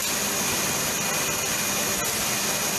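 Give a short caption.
Steady machinery noise from a PET preform injection moulding system: a constant hum and hiss carrying a few faint steady tones.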